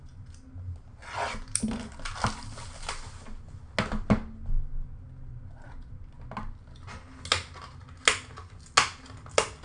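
Hands unpacking a tin of hockey cards: packaging rustling and tearing, then a string of sharp clicks and taps as the tin and cards are handled.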